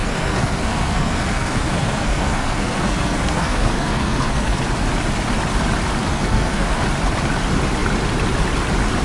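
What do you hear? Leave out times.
Water making a steady, even hiss, unbroken throughout.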